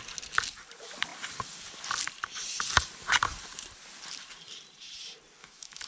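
Close handling noise from fly fishing: rustling and scattered sharp clicks as fly line is stripped in by hand and the rod and reel are worked, with the sharpest click about two and a half seconds in.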